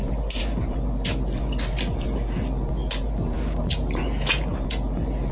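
A person chewing and smacking on corn on the cob: about seven wet smacks and clicks, spaced out, over a faint steady low hum.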